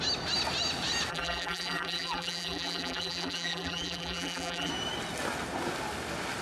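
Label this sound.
animal calls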